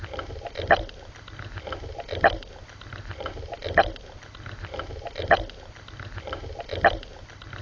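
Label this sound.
swimming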